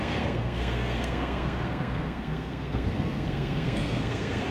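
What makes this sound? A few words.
steam locomotive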